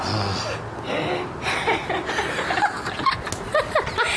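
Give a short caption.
People laughing hard, first mostly breath with little pitch.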